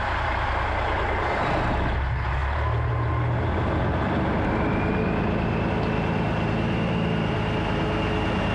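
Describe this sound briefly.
Peterbilt semi truck's diesel engine running as the truck pulls slowly through the yard with an empty flatbed.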